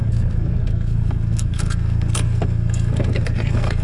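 Inside a car cabin: steady low engine and road drone, with irregular clicks and rattles over it. The car is being driven on a tire the crew believes has gone flat.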